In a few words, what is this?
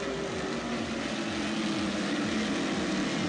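race cars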